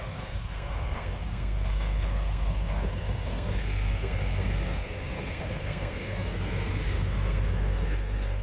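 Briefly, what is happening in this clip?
Two 1949 Japanese-built Pacific steam locomotives hauling a passenger train slowly past the platform: a steady rumble of running gear and steam that grows louder as the engines pass and eases slightly as they move away. A steady high-pitched whine runs throughout.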